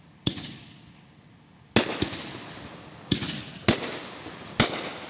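Small aerial canister firework shell bursting with crackling and a colour break: a string of six sharp reports at uneven spacing, each trailing off in a fading crackle.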